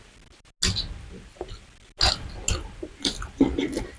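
Eating sounds: a handful of quiet, scattered clicks and smacks from chewing and from handling peeled boiled eggs and herbs, the sharpest a little after two seconds in.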